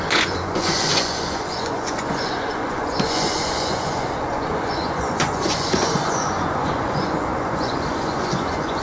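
A few light clicks and taps as small card kit pieces and a paintbrush are handled on a work table, the sharpest about half a second in, over a faint steady background.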